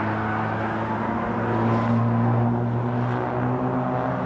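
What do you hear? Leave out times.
Track-day cars' engines and exhausts driving through a circuit corner one after another, overlapping as they go. Their engine notes repeatedly climb and drop in pitch as the cars lift off and accelerate.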